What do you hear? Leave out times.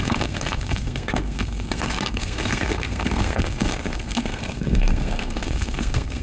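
Gym chalk blocks crushed and crumbled between the fingers into loose chalk powder: a dense, irregular crunching with frequent sharp cracks as pieces snap apart.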